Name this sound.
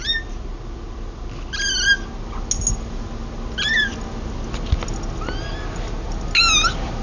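cat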